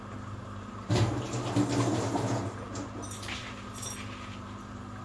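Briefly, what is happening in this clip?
Raw beef kofta balls coated in yogurt dropped into a pot of hot curry masala.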